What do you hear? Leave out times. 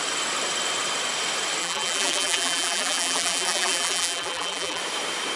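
Steady rush of a flowing forest stream.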